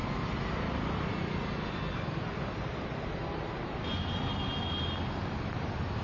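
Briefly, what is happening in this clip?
Traffic on a flooded street.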